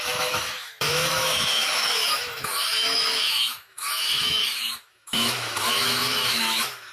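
Angle grinder with an abrasive disc grinding the steel jaw of a pincer held in a vise, its motor pitch dipping and recovering as it bears on the metal. It runs in several stretches that start and stop abruptly.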